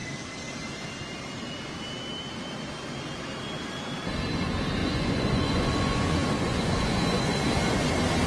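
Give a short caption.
Jet airliner engines spooling up at engine start.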